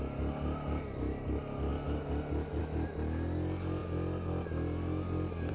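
ATV engine running and revving unevenly under load, the revs pulsing up and down.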